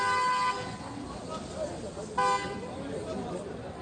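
Car horn honking twice: a blast of nearly a second, then a short toot about two seconds in.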